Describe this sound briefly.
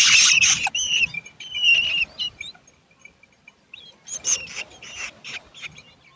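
Large woodshrike nestlings begging: a dense, high-pitched chorus of calls from several chicks at once.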